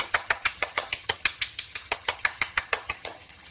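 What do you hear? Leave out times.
Food sizzling in a frying pan, with scattered knocks of a cooking utensil.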